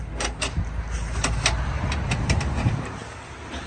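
A caravan's automatic entry step being manoeuvred into place, giving a string of short sharp knocks and clunks in the first three seconds, over a steady low hum.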